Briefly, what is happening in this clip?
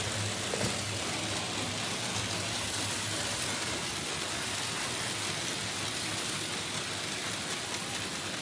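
Märklin H0 model trains running on metal M-track: a steady rattle of wheels over the stamped-metal rails, with a low hum underneath.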